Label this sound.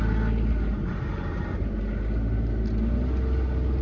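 vehicle engine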